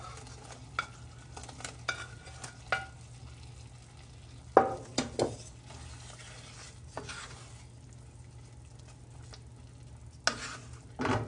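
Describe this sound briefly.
Sliced chicken going into a simmering tomato cream sauce in a stainless-steel pan and being stirred with a wooden spatula.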